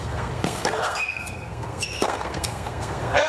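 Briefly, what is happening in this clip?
Tennis rally on a hard court.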